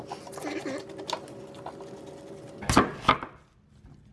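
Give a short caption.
A vegetable peeler scraping the skin off a ginger root on a wooden cutting board, with light scrapes and ticks.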